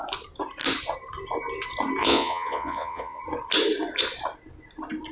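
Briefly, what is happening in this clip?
Close-up eating sounds as rice is eaten by hand: chewing with scattered sharp clicks and smacks, about seven in all.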